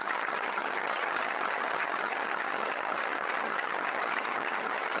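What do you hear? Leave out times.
Large audience applauding, a dense and steady clapping that does not let up.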